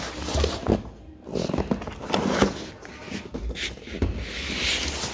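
Cardboard laptop box being slid, lifted and turned on a glass tabletop: irregular scrapes, rustles and knocks.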